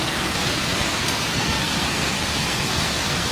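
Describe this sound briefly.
Fairly hard rain falling on a city, a steady, even hiss.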